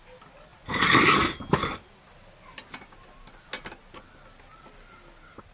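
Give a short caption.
Small metal parts and hand tools clinking and knocking as a water pump is put back together.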